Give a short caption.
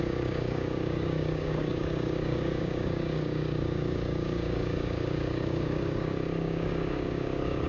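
Motorcycle engine running steadily while the bike is ridden, its pitch holding fairly even, heard from the rider's seat with road and wind noise underneath.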